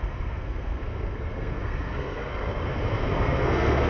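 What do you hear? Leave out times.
Zenith STOL CH 701's 100-hp Rotax 912S engine and propeller at takeoff power.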